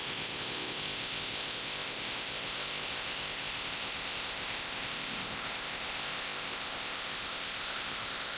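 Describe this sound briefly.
Electric-motor bandsaw sawmill cutting lengthwise through a walnut log: a steady, high hiss of the band blade in the wood.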